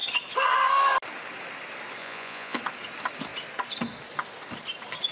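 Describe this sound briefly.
Plastic table tennis ball clicking off bats and the table in quick rallies, at uneven spacing.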